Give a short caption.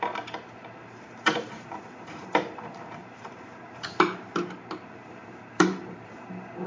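Irregular sharp metal clicks and knocks of a hand screwdriver working the cam lock fittings of a flat-pack cabinet as the cams are tightened, some clicks coming in quick clusters.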